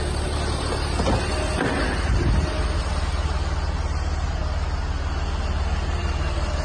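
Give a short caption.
Jaguar XF's 3.0 V6 diesel engine idling with a steady low rumble.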